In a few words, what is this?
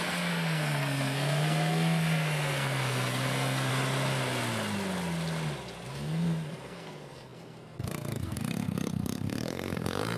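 off-road vehicle, motorcycle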